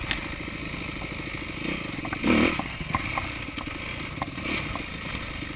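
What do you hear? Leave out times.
Yamaha YZ250F's four-stroke single-cylinder engine running as the bike is ridden over rough trail, heard up close from the bike, with scattered sharp knocks from the bike jolting over bumps.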